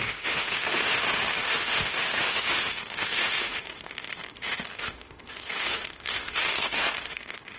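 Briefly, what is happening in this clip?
Crinkling plastic packaging, produce bags and bubble wrap, being handled in bursts with a couple of quiet pauses.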